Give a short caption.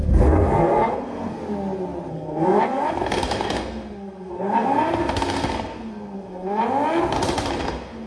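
Audi TT RS's turbocharged 2.5-litre inline five-cylinder engine through a titanium valved exhaust with the valves open: idling.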